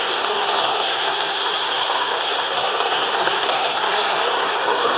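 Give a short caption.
iRobot Roomba Discovery 4210 robotic vacuum (a 2006–2007 model) running: the steady whir of its vacuum motor and brushes as it drives across a hard floor.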